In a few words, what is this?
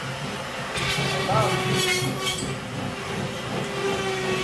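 hammer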